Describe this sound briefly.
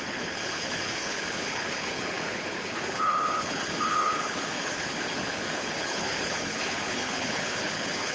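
Steady, loud din of a natural-rubber (SVR10) crumb-rubber processing line: electric motors, conveyors and rolling mills running together, with a constant high whine over the noise.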